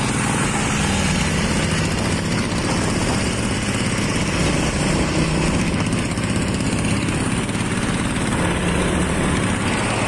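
Small diesel engine of a homemade motorcycle running steadily while riding on the road. It is heard from a second moving motorcycle, mixed with that bike's own running and road noise.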